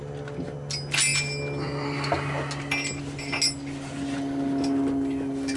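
Metal ratchet-strap buckle clinking and clicking as it is handled and the webbing is threaded through it, with several sharp metallic clinks, the loudest about a second in and more around three and a half seconds, over a steady low hum.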